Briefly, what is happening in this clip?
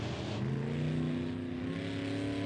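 Monster truck engine running and revving, its pitch rising and falling several times as the truck drives.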